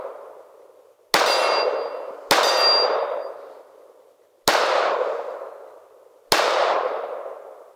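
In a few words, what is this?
pistol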